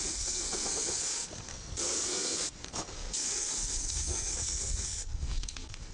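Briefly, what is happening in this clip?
Aerosol can of anti-gravel (stone-chip) coating spraying in several hissing bursts with short breaks between them.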